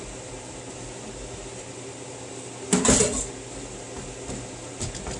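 Hands pressing and working soft biscuit dough on a wooden cutting board, over a steady low kitchen hum. One short, louder burst of handling noise comes a little past the middle.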